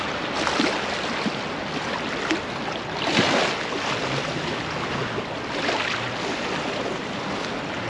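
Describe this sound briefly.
River in flood rushing past and washing against its bank: an even rush of water that swells and eases in irregular surges.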